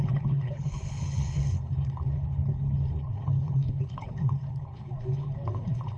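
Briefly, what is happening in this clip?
A scuba diver breathing through a regulator, heard underwater.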